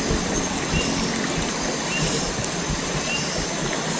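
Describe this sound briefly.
Shallow river current flowing and rippling steadily.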